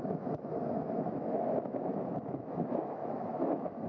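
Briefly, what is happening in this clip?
Steady rush of wind and road noise from a Honda CBR250R motorcycle riding at speed.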